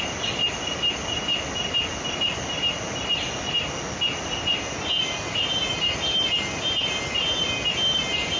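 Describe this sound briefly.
Rainforest chorus of small creatures.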